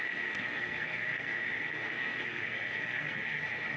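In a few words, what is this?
model train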